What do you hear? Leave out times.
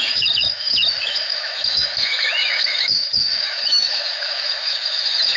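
Tropical rainforest chorus.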